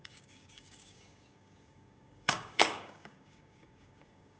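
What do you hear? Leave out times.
Pencil scribbling zigzag hatching onto a pine board, a dry scratching in short spells, marking the waste to be cut out.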